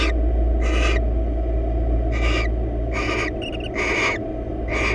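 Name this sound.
barn owl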